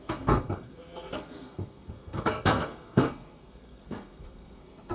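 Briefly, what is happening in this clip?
Diced chicken sizzling steadily in a frying pan on an electric stove.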